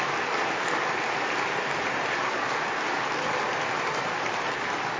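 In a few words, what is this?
applause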